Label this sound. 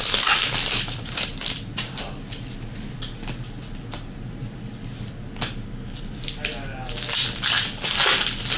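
card pack wrapper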